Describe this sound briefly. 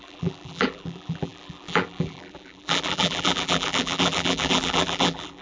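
Cucumber being grated on a stainless steel box grater.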